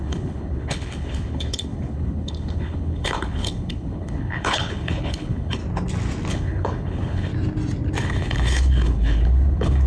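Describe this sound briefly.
Packaging being handled by hand: a small paper box opened and a filter unwrapped from its plastic bag, giving crinkling and rustling with many sharp clicks and taps.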